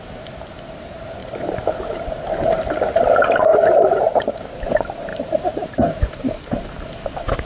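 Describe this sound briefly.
Muffled underwater sound of a snorkeler in the sea: water swishing and gurgling around the camera with scattered clicks and knocks, over a faint steady hum.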